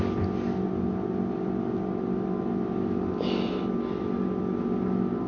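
Steady electrical machine hum made of several even tones, with a click and a brief hiss about three seconds in.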